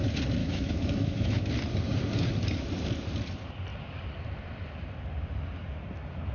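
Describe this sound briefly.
Articulated electric tram running along its rails on a snowy street.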